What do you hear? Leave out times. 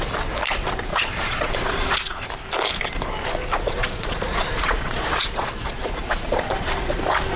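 Close-up chewing of pork: crunching bites, smacking and many short sharp mouth clicks, one after another.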